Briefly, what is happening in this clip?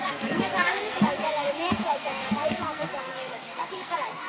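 Many children's voices chattering and calling at once, a crowd of schoolchildren talking.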